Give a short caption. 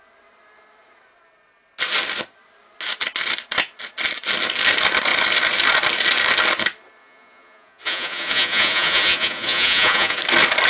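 Stick-welding arc tacking steel rebar: two sharp clicks.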